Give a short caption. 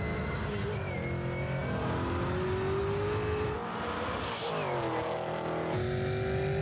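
Two V8 race cars, an LS3-powered Pontiac GTO and a twin-turbo BMW M8 Competition, accelerating hard from a rolling start. Their engine pitch climbs steadily and drops back at each upshift, several times through the gears.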